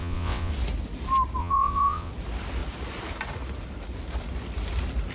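A short whistled phrase of a few clear notes, slightly rising, about a second in. Later comes one faint tick.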